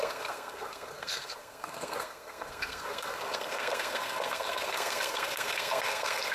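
A quick run of clicks and clatters at the start, then battered fish frying in a deep fryer: the hot oil sizzles and crackles, growing steadier from about two and a half seconds in.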